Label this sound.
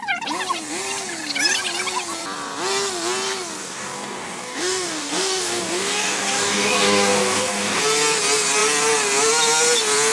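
garden power tool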